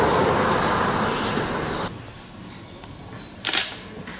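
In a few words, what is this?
hiss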